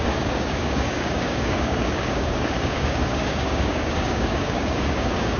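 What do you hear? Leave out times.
Heavy rain falling steadily on a paved courtyard, with water pouring off a roof edge in streams; an even, unbroken rush.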